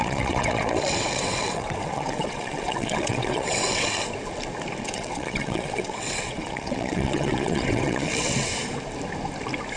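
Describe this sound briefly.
Scuba diver breathing underwater through a regulator.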